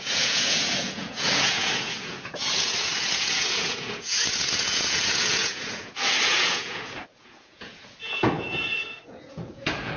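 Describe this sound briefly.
Electric drill boring holes and driving screws into laminated plywood cabinet panels.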